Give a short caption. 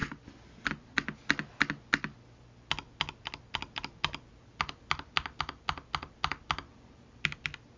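MelGeek Mojo68 mechanical keyboard with lubed Gateron Silver Pro switches being typed on: runs of quick keystroke clacks broken by short pauses.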